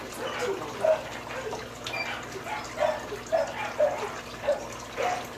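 Water being poured from a bottle through a funnel, trickling and gurgling in a quick run of short gurgles.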